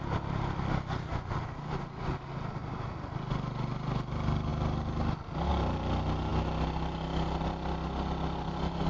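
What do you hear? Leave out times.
Honda motorcycle engine under way.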